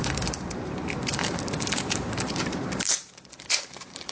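Thin clear plastic wrapper crinkling and crackling as a phone battery is pulled out of it by hand, with the loudest crackle about three seconds in and another sharp one just after.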